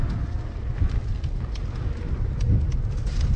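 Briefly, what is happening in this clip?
Wind buffeting the camera microphone while an e-mountain bike is ridden along a trail, with scattered clicks and rattles from the bike and the ground.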